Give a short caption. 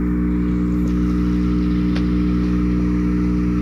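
Steady low electrical hum of mains-powered equipment.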